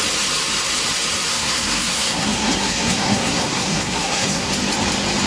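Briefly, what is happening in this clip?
Automatic nail-and-nylon-anchor assembly machine running: its vibratory bowl feeders rattle the nails and plastic sleeves along their tracks with a steady low hum, under a dense, continuous metallic clatter and hiss.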